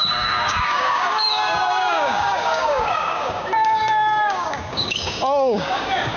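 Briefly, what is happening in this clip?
Basketball game on an indoor hardwood court: the ball bouncing, sneakers squeaking, and players calling out over one another in the echoing gym.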